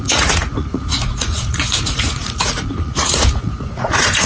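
Close-up chewing of crunchy fried food: a run of short, crisp crunches every half second or so.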